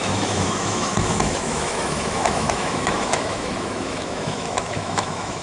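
00 gauge model railway coaches rolling past on the track: a steady running rumble, with sharp clicks coming mostly in close pairs as each bogie's wheels pass over the rail joints.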